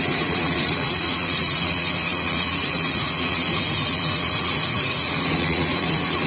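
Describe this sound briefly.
Sawmill band saw running and ripping through a log, a steady high-pitched hiss that holds without a break.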